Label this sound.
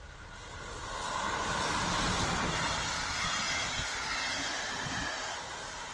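diesel locomotive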